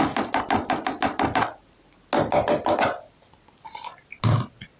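Liquid detergent pouring from a plastic measuring cup into a washing machine's plastic detergent drawer, making two runs of quick plops about six a second, then one more near the end.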